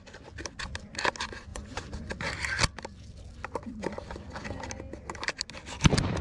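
Shotgun shells being thumbed one by one into a shotgun's magazine tube through the loading port: a series of sharp clicks and metallic scrapes, with rustling of hands and sleeves on the gun.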